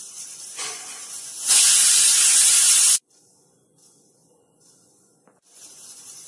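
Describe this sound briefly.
Aluminium stovetop pressure cooker letting off steam through its weight valve: a hiss that builds up.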